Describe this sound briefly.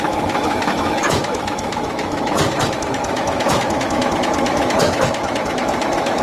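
Tractor engine running steadily with a fast, even knocking beat, a few louder knocks standing out now and then.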